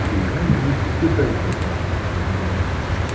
Auf der driving range der Golfanlage.
Das Geräusch der Abschläge mit verschiedenen Schlägern. Im Hintergrund Gespräche einer älteren Dame mit ihrem Golflehrer. Windbewegungen auf dem offenen, abschüssigen Feld.
At the riving range of the golf course. The sounds of swings with different bats. In the distance an older woman talking with ther golf teacher. Wind movements on the steep, open field.
Clervaux, Luxembourg